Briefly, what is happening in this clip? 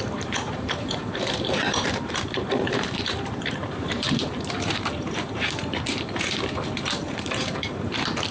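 Close-miked eating: chopsticks clicking against food and dishes, with chewing, in scattered sharp clicks over a low steady background.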